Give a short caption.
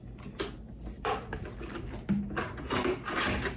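Handling noise as a cardboard box is moved aside.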